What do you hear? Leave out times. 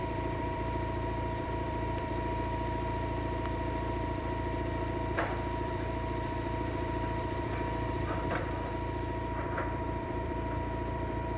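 An engine running steadily at a constant speed, with a steady whine over its drone and a few faint clicks.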